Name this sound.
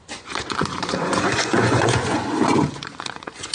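plastic bag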